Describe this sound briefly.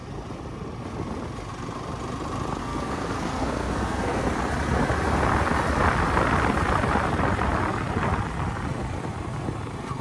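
Motorcycle riding on the road: the engine runs under way, mixed with wind rushing over the microphone, with its pitch rising and easing now and then.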